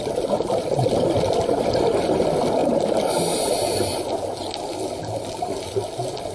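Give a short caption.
Scuba breathing through a regulator underwater.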